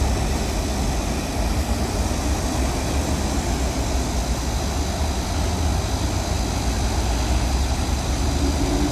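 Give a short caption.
Steady road traffic from the multi-lane road below, a continuous hum of car tyres and engines with no single vehicle standing out.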